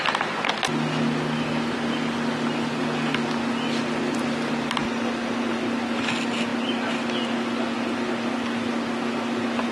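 A few sharp handling clicks in the first second, then a steady low mechanical hum, with a lower second tone that drops out about halfway through and one more click there.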